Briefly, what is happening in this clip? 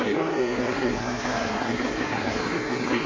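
Ship's engine-room machinery running: a loud, steady noise with two constant hum tones that do not change. Faint voices sound under the din.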